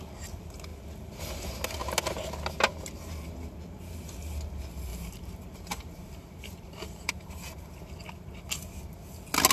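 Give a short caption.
A person eating: biting and chewing food, with scattered small clicks and scrapes of a plastic fork and food container being handled.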